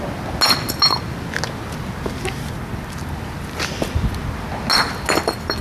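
Pieces of brick striking a concrete sidewalk: sharp, clinking impacts with brief ringing, two about a second in and a quick cluster of several near the end as chips bounce and scatter.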